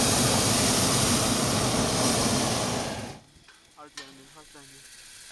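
Hot air balloon's propane burner firing with a loud, steady roar, then cutting off abruptly about three seconds in.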